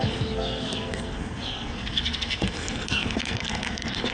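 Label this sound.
lathe chuck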